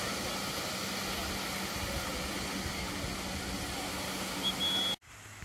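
Beach surf and open-air noise with a steady low motor hum running under it, the buzz of a patrol drone overhead. It cuts off suddenly about four and a half seconds in.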